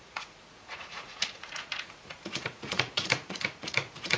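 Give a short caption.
A ragdoll cat raking cat litter with its paws inside a hooded plastic litter box to cover its waste. It comes as several bursts of rapid, gritty scrapes with short pauses between them.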